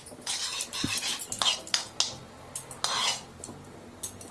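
A spoon scraping and clinking against a metal kadai as a lump of ghee is pushed and spread around the pan. Uneven strokes and clicks, with a few longer scrapes near the middle.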